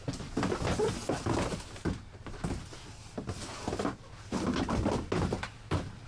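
Cardboard boxes being set down and stacked on the floor of a van's enclosed cargo hold: a string of irregular dull thunks and knocks with scuffing and shuffling.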